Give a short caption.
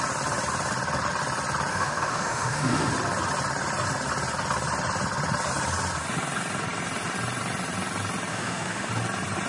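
Small tank-mounted piston air compressor driven by an electric motor, running steadily with a fast knocking beat.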